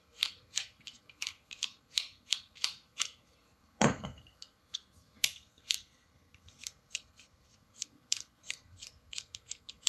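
Metal threads of a homemade .22 LR pen gun being unscrewed by hand to open it after firing: a run of short light clicks, about three a second, then a single fuller knock about three and a half seconds in, followed by more scattered clicks.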